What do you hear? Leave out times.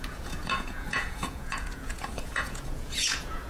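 Clicks and metal clinks of a stainless steel Hydro Flask water bottle being handled, its lid fiddled with, a dozen or so knocks, the first ringing briefly.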